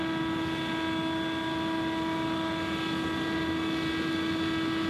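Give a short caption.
Gas-engine stand-on leaf blower running steadily and loud, a constant whine over the engine and the rush of air.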